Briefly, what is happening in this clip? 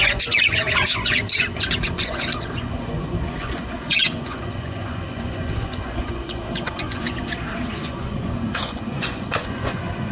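Budgerigars chirping and squawking.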